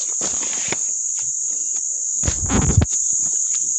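Insects chirring in one steady, high-pitched drone, with a brief low rustle and thump about three seconds in.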